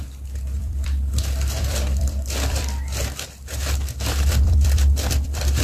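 Thin plastic carrier bag crinkling and rustling in short irregular bursts as its knotted handles are worked loose, over a low steady hum.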